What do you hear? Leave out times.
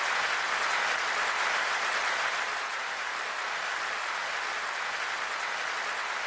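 Audience applauding steadily.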